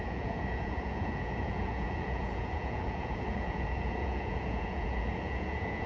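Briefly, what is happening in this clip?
Taipei Metro EMU101 metro train running at speed through a tunnel, heard from inside the car: a steady rolling rumble with a high whine that edges slightly upward in pitch.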